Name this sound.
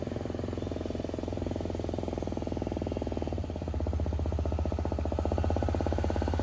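utility vehicle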